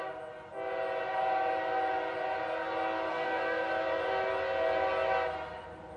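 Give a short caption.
Freight locomotive's air horn sounding a chord in a series of blasts, mostly long with a short one just before the last, growing louder as the train approaches. This is the warning for the grade crossing ahead.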